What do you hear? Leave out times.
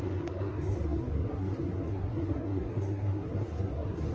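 Hong Kong MTR M-Train electric multiple unit running, heard inside the passenger car: a steady low rumble of wheels and running gear with a constant hum.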